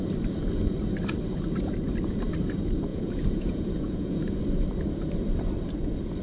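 Small waves lapping against a boat's hull: a steady low wash of water, with faint scattered ticks.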